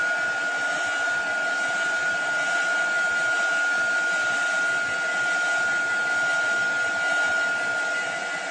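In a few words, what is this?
heat gun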